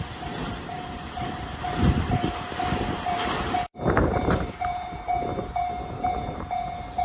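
Japanese level-crossing warning bell ringing about twice a second, the signal of an approaching train. It breaks off in a brief dropout about four seconds in, and low rumbles rise and fall beneath it.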